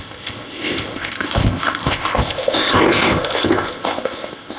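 A plastic parts-organizer case being picked up and handled, with irregular knocks and rattles of the case and its contents, thickest around the middle, and one sharp click near the end.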